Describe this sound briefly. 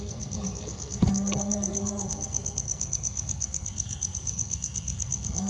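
Insects trilling.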